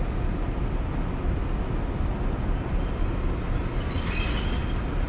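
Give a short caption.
Steady low rumble of the Mega Express ferry's engines as the ship comes in.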